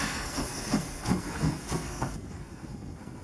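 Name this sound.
steam locomotive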